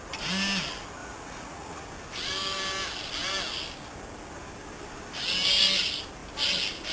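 Small electric gear motors of a toy robot arm whirring in about six short bursts, each rising in pitch as it spins up and dropping as it stops, with a gritty whine from the plastic gear trains.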